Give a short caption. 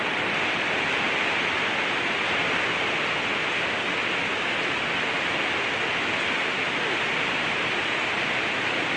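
Heavy rain and a torrent of muddy flash-flood water rushing down a bank and across a road: a loud, steady rushing that never lets up.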